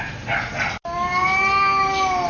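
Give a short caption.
Two orange tabby cats yowling at each other in a standoff: long, drawn-out, wavering threat howls.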